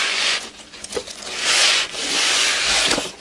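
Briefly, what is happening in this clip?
Packaging being handled during an unboxing: rubbing and rustling in a few long swells.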